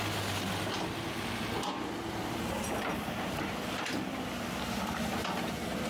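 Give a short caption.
Caterpillar 320C excavator's diesel engine running steadily while it digs soil and loads a dump truck, with repeated clanks and knocks from the bucket and falling dirt and rocks.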